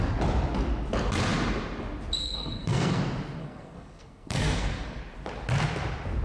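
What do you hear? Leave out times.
Futnet ball being kicked and bouncing on a sports hall's wooden floor during a rally.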